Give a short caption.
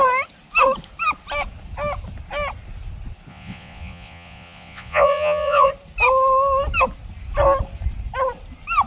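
Beagles baying on a rabbit's track: a string of short yelps.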